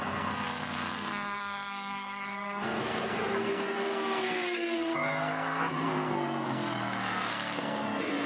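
Racing car engines at high revs as cars pass on the circuit. The engine note climbs, changes abruptly with shifts, then falls in pitch as a car goes by.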